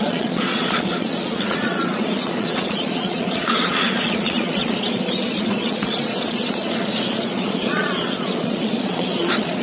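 Open-field countryside ambience: a steady high-pitched insect drone, with short bird calls every few seconds and a faint low hum underneath.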